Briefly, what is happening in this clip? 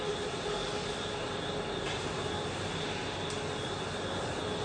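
HSG TL660S heavy-duty tube laser cutter running as its chucks turn and position a large perforated steel pipe. It is a steady mechanical drone with a steady high whine over it, and a few faint ticks.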